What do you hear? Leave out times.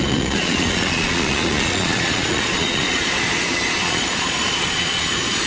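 Freight cars rolling past on curved track: a steady rumble of steel wheels on rail.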